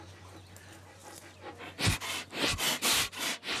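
Sloth bear snuffling right at the camera: after a quiet start, a quick run of loud breaths, about three a second, in the second half.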